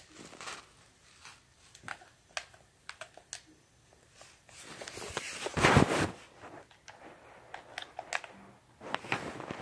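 Handling noise from a phone being moved over a book and blanket: scattered light clicks and taps, with one louder rustle a little past halfway.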